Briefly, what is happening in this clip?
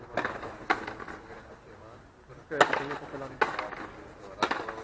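Frontenis rally: the ball cracking off the rackets and smacking against the frontón wall and floor in quick sharp hits, with a short ringing echo after each. The hits come in several bursts of exchanges with short pauses between them.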